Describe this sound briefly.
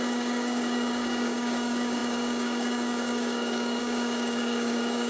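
Electric mixer grinder blending mango pulp with milk, sugar and cold water into a milkshake.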